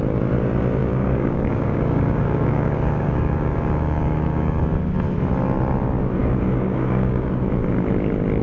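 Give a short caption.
Honda CG Fan 150's single-cylinder four-stroke engine running under way through a Torbal Racing aftermarket exhaust.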